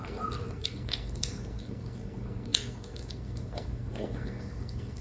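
A kitten eating kibble mixed with wet food from a steel bowl: faint chewing with small crunches and clicks, one sharper click a little before the middle.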